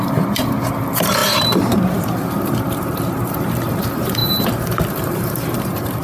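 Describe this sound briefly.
Wooden spoon stirring flour into boiling water and butter in a stainless steel saucepan, beating it into choux dough.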